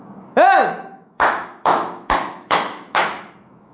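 A woman's single loud exclamation, its pitch rising then falling, followed by five sharp hand claps about half a second apart, clapped in shock.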